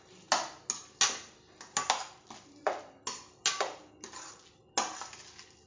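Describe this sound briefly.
Slotted metal spatula scraping and clanking against a stainless steel kadai while stirring a thick potato-and-brinjal mash.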